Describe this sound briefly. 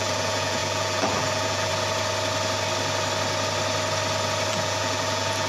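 Emco Maximat metal lathe running steadily with no load: a constant motor hum and gear-train whine from the spinning spindle and chuck.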